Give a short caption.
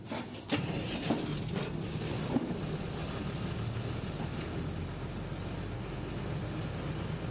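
Deutz diesel engine of a 150 kVA silent generator set starting.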